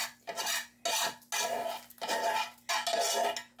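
A long coated spoon stirring soup and scraping against the sides of a metal cooking pot. There are about six strokes, each a little over half a second long, with short gaps between them.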